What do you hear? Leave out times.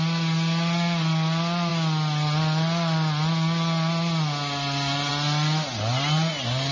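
Two-stroke chainsaw at full throttle making a felling cut through a standing tree trunk at its base. The engine note holds steady and sags briefly several times as the chain bites into the wood.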